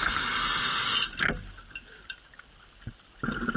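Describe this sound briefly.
Scuba diver breathing through an open-circuit regulator underwater.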